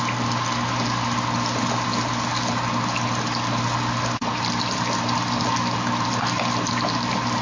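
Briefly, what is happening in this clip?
HHO electrolysis dry cell fizzing steadily as it makes gas, drawing about 16 amps from a PWM controller, with a steady hum from the cell under the pulsed current.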